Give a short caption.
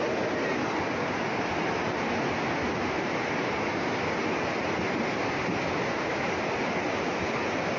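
Fast river rapids rushing over rocks, a steady loud roar of water.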